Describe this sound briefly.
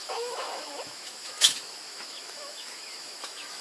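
Steady high-pitched insect drone, with scattered short clicks and chirps over it.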